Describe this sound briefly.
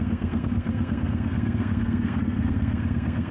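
Yamaha XTZ 750 Super Ténéré's parallel-twin engine heard from aboard the bike, running at steady revs.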